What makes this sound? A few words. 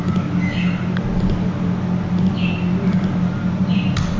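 mouse click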